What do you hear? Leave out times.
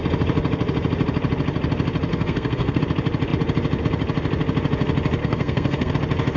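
1952 Fowler VF crawler's single-cylinder two-stroke diesel engine running steadily under load, pulling a sled, with an even chugging beat.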